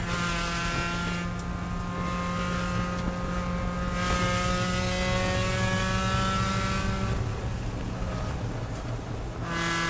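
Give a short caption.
Mazda Miata race car's four-cylinder engine heard from inside the cockpit under hard acceleration.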